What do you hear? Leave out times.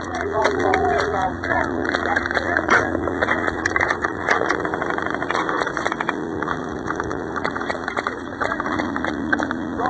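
Airsoft guns firing out in the field.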